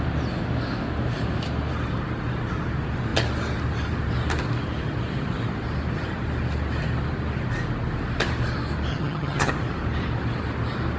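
Steady low rumble with four sharp knocks scattered through it, about 3.5, 4.5, 8.5 and 9.5 seconds in.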